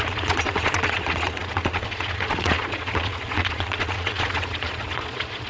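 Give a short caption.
Bicycle rolling over a rough gravel track: tyres crunching, with scattered sharp clicks and rattles over a steady low rumble.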